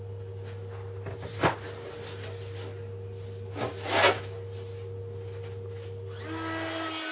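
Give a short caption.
Laminate flooring boards being positioned and slid on a wooden workbench: a few light knocks and rubs over a steady low hum.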